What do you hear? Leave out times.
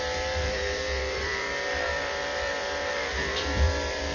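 Corded electric dog-grooming clippers running steadily with a constant even hum as they shave the coat on a small dog's leg.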